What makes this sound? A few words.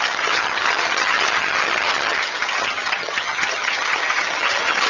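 audience applause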